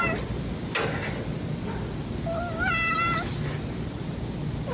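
Domestic cat meowing in a sweet, attention-seeking voice: three short meows, the middle one the longest, with one sharp click about a second in.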